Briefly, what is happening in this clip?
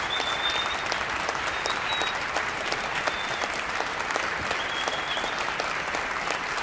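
Large audience applauding steadily in a concert hall.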